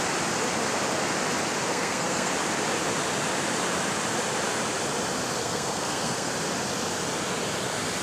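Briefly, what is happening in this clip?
Niagara Falls: a steady, dense rush of water plunging over the falls.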